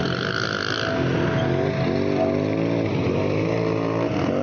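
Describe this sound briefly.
Utility ATV engines racing, revving up and down over and over as the quads accelerate and back off around a dirt track, with several machines overlapping.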